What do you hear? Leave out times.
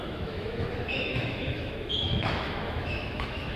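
Badminton rally on a wooden sports-hall court: sharp racket hits on the shuttlecock.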